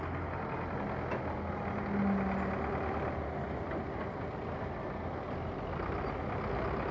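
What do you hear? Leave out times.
Heavy diesel engines of a wheeled excavator and a Belarus tractor running steadily under work while soil is loaded into a trolley.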